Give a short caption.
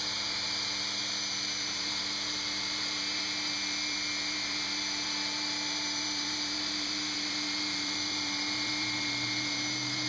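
Granite-cutting CNC machine running with a steady mechanical hum and a high wavering whine over a hiss of noise.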